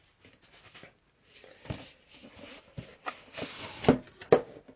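Hands working open a 2017 Panini Immaculate Collection baseball card box: soft scuffing and scraping with a scatter of sharp taps and knocks, busier in the second half.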